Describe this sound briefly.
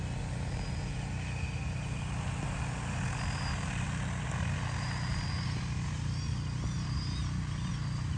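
Steady low hum of a DJI T20P agricultural spray drone's rotors working the rice field.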